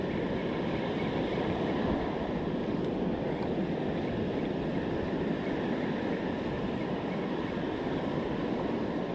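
Loud, steady rush of breaking surf and wind buffeting the microphone.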